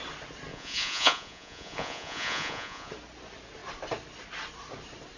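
A clear plastic phone case being pressed onto an iPhone 11 Pro Max by hand: plastic rubbing and scraping against the phone, with several sharp clicks as the case is snapped on. The loudest click comes about a second in.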